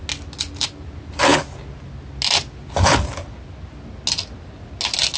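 Small metal charms clicking and clinking as a hand moves through a tray of them, with soft rustles, in a string of separate short sounds; the loudest comes near the end.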